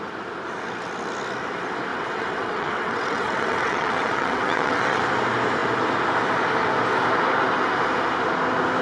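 Indian Railways passenger train approaching: a steady running noise of the train on the track, growing gradually louder as it comes nearer.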